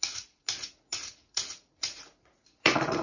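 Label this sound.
vegetable peeler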